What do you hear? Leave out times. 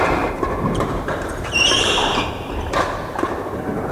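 Badminton rackets striking a shuttlecock.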